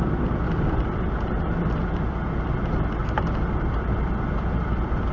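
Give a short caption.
Semi-truck driving at highway speed, heard from inside the cab: a steady engine drone under road and tyre noise.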